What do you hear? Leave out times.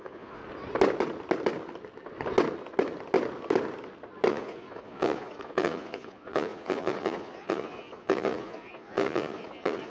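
Fireworks display.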